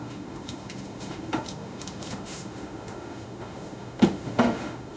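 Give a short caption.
Wooden spoon knocking and scraping against a disposable aluminium foil pan while cooked pasta is stirred: scattered knocks and scrapes.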